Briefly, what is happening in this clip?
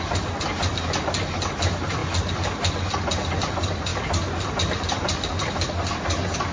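Stationary steam engines running on exhibit: a steady, rapid, even mechanical beat of clicks and knocks over a constant low hum.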